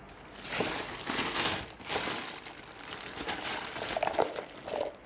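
Clear plastic courier bags wrapped around small parcels crinkling and rustling as they are picked up and handled, in irregular bursts starting about half a second in.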